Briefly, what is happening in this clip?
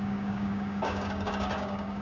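Spatula scraping and working the bottom of a metal roasting tin as pan juices are deglazed with water, in a few short strokes, over a steady low mechanical hum.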